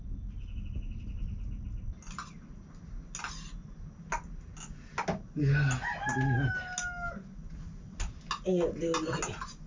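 A rooster crowing once, about five and a half seconds in: a call of about two seconds that ends in a long, slightly falling note. Before it come a few sharp clicks.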